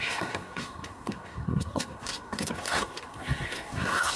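Irregular clicks and knocks as someone moves about a sailing yacht's cockpit, with wind gusting on the microphone.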